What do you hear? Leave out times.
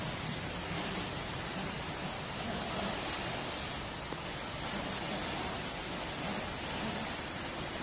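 Steady rushing and splashing of swimming-pool water as people swim and splash about.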